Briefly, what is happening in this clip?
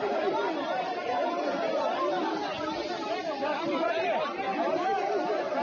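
Many people talking at once in dense, overlapping chatter, with no single voice standing out.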